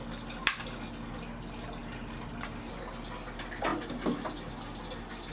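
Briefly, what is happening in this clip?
Water churning and splashing from an aquarium powerhead pump running in the tank.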